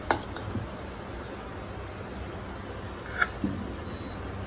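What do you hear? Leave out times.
A steel spoon clinking against a serving plate and a steel pot as syrup-soaked badusha are lifted across.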